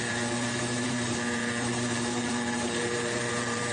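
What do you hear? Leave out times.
The high-speed router spindle of an AOKE CNC flatbed cutter milling E-flute corrugated board, running steadily over the machine's hum.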